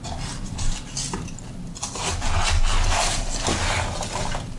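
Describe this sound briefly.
Hands handling a cardboard box and pulling its flaps open: rustling and scraping of cardboard.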